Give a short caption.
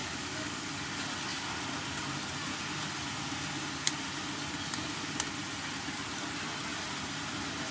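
Steady low mechanical hum.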